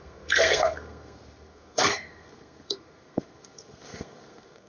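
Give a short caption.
Bourbon poured from the bottle into a steel jigger and tipped into a stainless shaker tin: two short splashes of liquid among a few sharp clinks of metal and glass.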